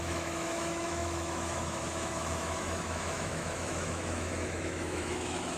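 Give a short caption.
A small motor running steadily, driving a miniature model tractor that pulls a plough through sand.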